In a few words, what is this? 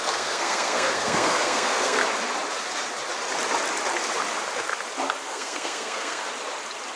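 sea waves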